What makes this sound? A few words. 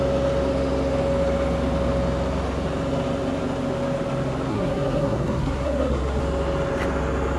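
milling machine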